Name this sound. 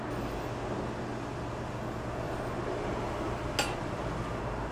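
metal spoon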